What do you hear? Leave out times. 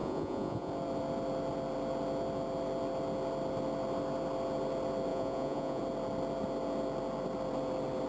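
Outboard motor running steadily at planing speed while towing riders.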